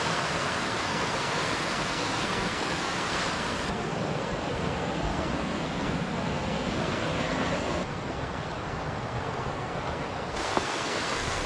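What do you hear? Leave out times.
Steady outdoor rushing noise, like running water or wind on the microphone, that changes abruptly in brightness several times as separate shots follow one another.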